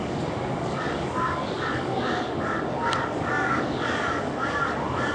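A crow cawing repeatedly, about ten short caws at a little over two a second, starting about half a second in, over a steady background hiss.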